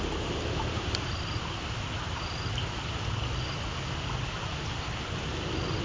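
Forest ambience: an insect repeating a short high chirp about once a second over a steady low hiss, with a couple of faint clicks.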